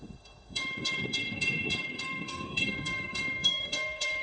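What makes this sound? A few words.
crossing bell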